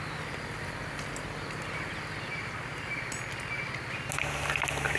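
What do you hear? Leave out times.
Cumin seeds sizzling and spluttering in hot oil in an aluminium pan over a wood fire.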